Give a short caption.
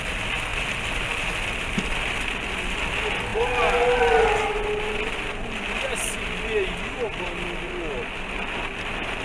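Dashcam recordings of vehicle engine and road noise inside moving vehicles.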